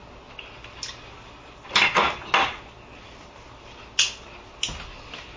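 A bowl knocks against the counter three times in quick succession about one and a half seconds in as it is set down. A sharp smack of finger-licking follows, then a softer knock near the end, over a steady low hum.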